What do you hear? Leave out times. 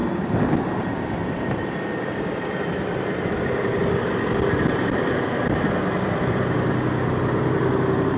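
Caterpillar C15 inline-six diesel engine of a Kenworth T800 semi running, with irregular rattles and knocks in the first part.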